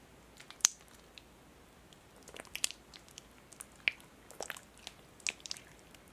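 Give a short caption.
Hands rubbing thick hand lotion together close to the microphone. The skin presses and pulls apart through the cream, giving irregular sticky, wet clicks and crackles with short quiet gaps.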